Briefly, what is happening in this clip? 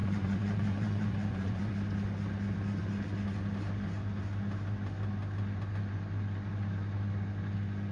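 Samsung front-loading washing machine in its prewash stage, a steady low mains hum from the machine with water swishing in the drum, the typical sound of the drain pump emptying the drum before the spin.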